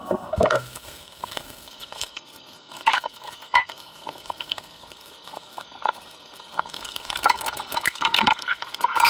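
Small metal clinks and clicks of a steel part being handled and set into a milling machine vise: a few isolated clicks at first, then a busier clatter of metal on metal near the end.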